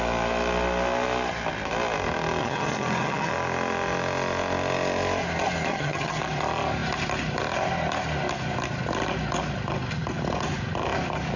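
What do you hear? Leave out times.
Greeves two-stroke motorcycle being ridden.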